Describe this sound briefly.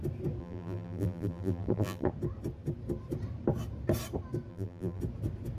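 Steel cleaver chopping garlic on a wooden chopping board.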